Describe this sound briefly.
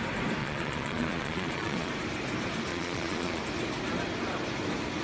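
Industrial A4 paper cutting machine running, a steady, even mechanical din as the paper web feeds through its rollers and cutter.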